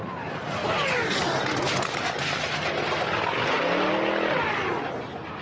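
Top Fuel dragster crashing: a loud rush of noise with sudden clattering impacts as the car flips and tumbles down the track, and a rising-and-falling whine about three and a half seconds in. The noise dies down near the end.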